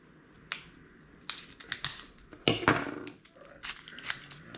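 Hands handling fishing tackle and a pair of fishing pliers on a wooden tabletop: scattered light clicks and taps, with one louder clatter a little after halfway.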